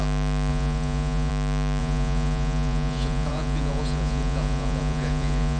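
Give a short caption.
Steady electrical mains hum in the sound system: a low buzz with a ladder of overtones that does not change, with faint wavering traces of a voice beneath it now and then.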